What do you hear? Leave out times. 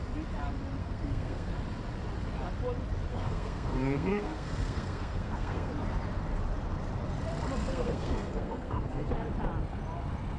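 Busy city street ambience: steady traffic noise with snatches of passers-by talking.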